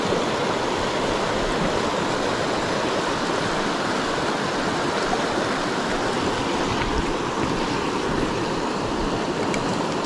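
Small mountain creek rushing over a rocky riffle: a steady, even rush of water close by.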